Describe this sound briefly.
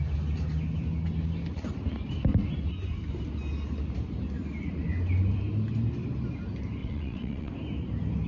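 Outdoor ambience.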